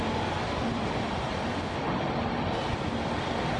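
Steady running noise of a moving passenger train.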